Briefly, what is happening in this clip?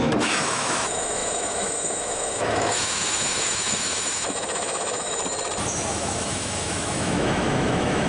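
Carabiner factory machinery: steady machine running and hissing.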